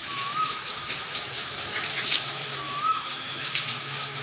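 Light rain falling with a steady hiss and scattered drips and ticks on wet ground and a puddle. Two short rising chirps are heard, about a second in and again about three seconds in.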